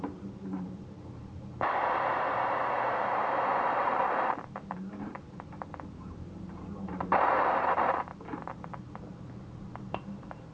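Homemade Geiger counter sounding through a computer speaker: scattered sharp clicks, twice broken by a loud, steady hiss that starts and stops abruptly, about three seconds and then about one. The hiss is the tube oversaturating into continuous discharge, which the builder puts down to the voltage being turned up too high.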